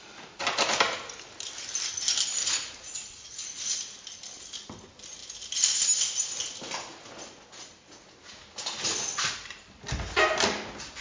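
Keys and metal lock parts jangling and clinking in irregular bursts as they are rummaged through and handled, with a dull thump near the end.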